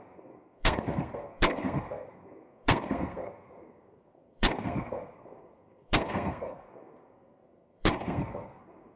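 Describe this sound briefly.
Saiga AK-pattern semi-automatic rifle fired shot by shot, about two dozen rounds.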